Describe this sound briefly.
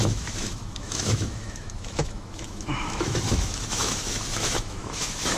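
Plastic grocery bag rustling and plastic Gatorade bottles knocking together as they are handled, in short irregular clatters, over a steady low rumble.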